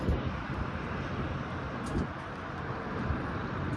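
Steady hum of city road traffic heard from above, with a few brief low rumbles of wind on the microphone.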